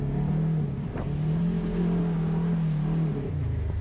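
Side-by-side UTV engine running at steady medium revs as the buggy crawls over a rutted mud track, with a single knock about a second in; the revs drop near the end.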